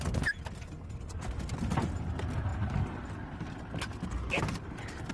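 Knocking, thumping and scuffling in a metal boat as a Canada goose attacks a dog, with two brief high cries about half a second and four seconds in.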